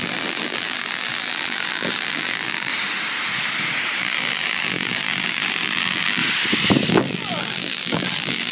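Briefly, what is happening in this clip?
Snowboard base and edges sliding and scraping over packed snow, with wind rushing over the phone's microphone: a steady hiss that grows louder as the board picks up speed.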